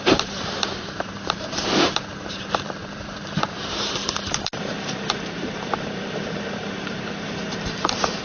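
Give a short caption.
Scattered faint clicks and taps at irregular intervals.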